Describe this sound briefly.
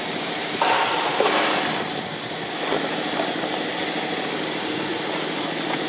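Steady outdoor background noise.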